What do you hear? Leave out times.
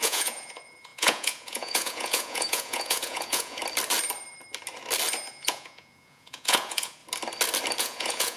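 Triumphator CRN2 pinwheel mechanical calculator being hand-cranked over and over through a long division, its gears clattering in rapid runs of clicks separated by short pauses.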